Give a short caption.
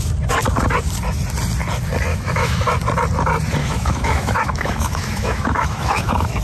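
XL American Bully dog panting with its tongue out.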